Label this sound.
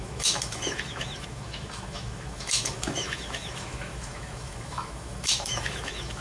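scissors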